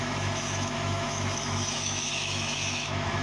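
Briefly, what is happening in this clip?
Angle grinder running steadily on a steel pipe weld joint before the cap pass is welded.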